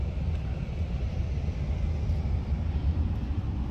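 Steady low rumble inside the cab of a 2019 Ford F-150 with a 2.7-litre EcoBoost engine idling, with the hiss of the climate fan blowing.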